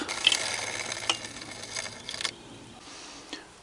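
A bicycle chain breaker tool being worked on a road bike chain: a few faint, short metallic clicks over a steady hiss. The hiss stops after about two and a half seconds.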